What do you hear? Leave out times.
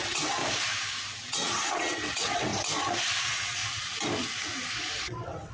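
Soaked mung dal sizzling as it fries in hot oil in a metal kadai, stirred with a spatula that scrapes the pan in repeated strokes.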